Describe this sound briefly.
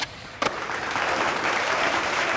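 Skateboard wheels rolling over rough concrete, the roll swelling and fading as the board speeds up and slows. Sharp cracks of tail pops and board landings break in over and over.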